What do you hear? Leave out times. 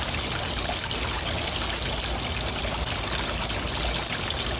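Small bell-shaped pond fountain, its dome of water falling back onto the pond surface in a steady splashing trickle.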